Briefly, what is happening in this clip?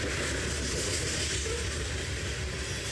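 A train passing close by on the tracks.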